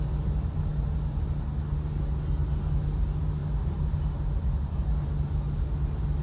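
Steady driving noise inside a moving car's cabin: engine and road noise with a constant low drone.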